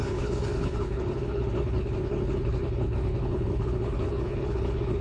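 Force 120 two-stroke outboard motor running steadily on a flushing hose, its level even throughout. It is running smoothly on new spark plugs and a rebuilt carburetor.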